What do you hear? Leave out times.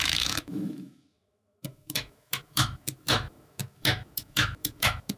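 Small magnetic balls clicking sharply as they snap together, in quick irregular runs of clicks, with a few longer spells of rattling.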